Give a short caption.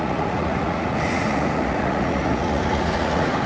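Heavy lorry diesel engines running steadily as vintage and modern lorries creep forward at walking pace, a continuous low rumble.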